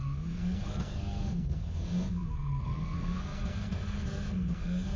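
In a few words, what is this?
car engine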